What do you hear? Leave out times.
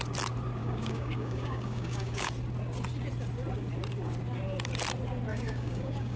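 Paper pull-tab tickets being torn open and handled by hand: a dozen or so short, sharp paper snaps at irregular intervals, with rustling in between, over a steady low hum.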